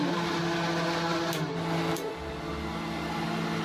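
Nexa air cooler's fan motor running with a steady hum, with two sharp clicks about a second and a half and two seconds in.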